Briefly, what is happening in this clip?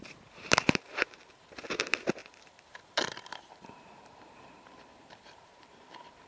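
Handling noises.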